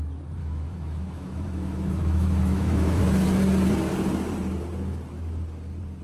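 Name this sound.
vehicle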